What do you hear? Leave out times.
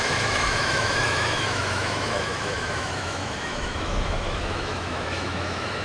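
Vehicles of an arriving motorcade running, a low engine rumble under crowd noise.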